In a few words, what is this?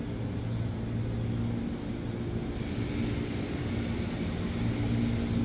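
commuter train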